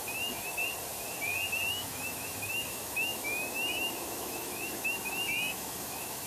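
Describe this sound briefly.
A faint night chorus of spring peepers.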